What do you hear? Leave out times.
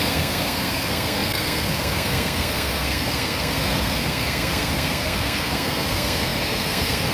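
Steady rushing roar of fast river water breaking in a large standing surf wave, swollen by floodwater.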